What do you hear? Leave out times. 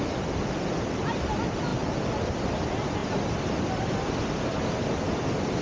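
Waterfall.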